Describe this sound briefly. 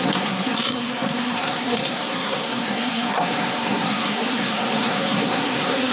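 Scattered light clicks and knocks of a metal clothes-drying rack and mop handle being moved, over a steady machine hum.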